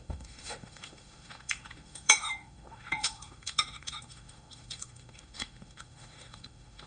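Close-miked chewing and mouth sounds of someone eating kimchi stew with rice. A metal spoon clinks against the ceramic pot several times, the loudest about two seconds in.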